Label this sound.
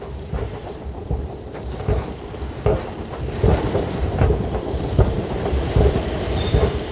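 rumble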